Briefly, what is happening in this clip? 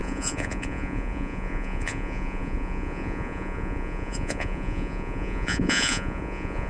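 Whole spices, black peppercorns and cloves, being dropped into a blender jar: scattered light clicks and clinks.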